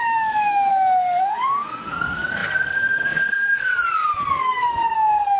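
Ambulance siren wailing: a pitch that falls slowly, sweeps back up quickly about one and a half seconds in, holds high, then falls slowly again.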